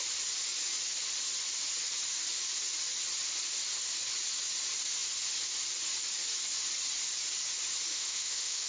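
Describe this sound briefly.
A steady, even high-pitched hiss with no distinct calls, splashes or lapping.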